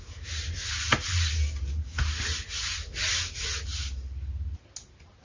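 Hands rubbing and smoothing a folded sheet of cardstock flat against the table to press the fold: a run of dry swishing strokes with a dull rumble under them, stopping about four and a half seconds in.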